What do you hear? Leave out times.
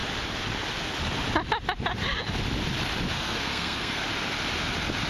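Ocean surf breaking and washing in, a steady hiss of waves, with wind buffeting the microphone.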